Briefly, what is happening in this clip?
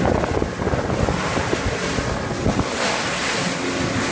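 Water rushing and spraying along a RIB's hull as it runs through waves, with irregular slaps of water against the hull and wind buffeting the microphone.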